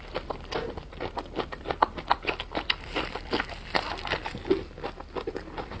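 Close-up eating sounds of a person biting and chewing blistered green peppers coated in chili sauce: a dense, irregular run of wet mouth clicks.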